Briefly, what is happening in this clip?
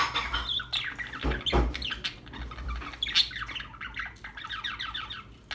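Budgerigars chattering: a running stream of warbled chirps and short squawks, with a few sharp clicks.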